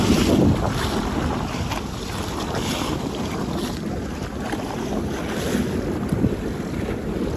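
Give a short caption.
A jet ski idling low as it creeps through choppy shallow water, with wind buffeting the microphone in gusts and small waves slapping against the hull.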